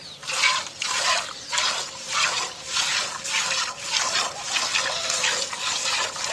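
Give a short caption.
Cow being milked by hand into a steel bucket.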